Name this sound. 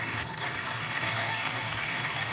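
scroll saw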